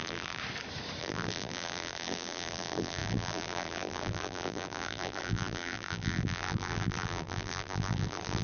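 Hands rubbing and pressing a freshly glued linoleum sheet flat against a wooden panel: a continuous rasping rub made of many quick scrapes, with some dull knocks in the second half.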